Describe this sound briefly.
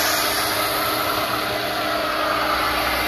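Chemical Guys pressure washer rinsing foam off a car: the water jet hisses against the paint, wheel and pavement over the steady hum of the washer's pump motor.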